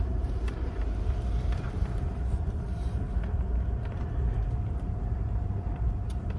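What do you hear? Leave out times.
Amtrak Superliner sleeper car rolling along, heard inside the roomette: a steady low rumble with a faint steady hum over it, and scattered sharp clicks.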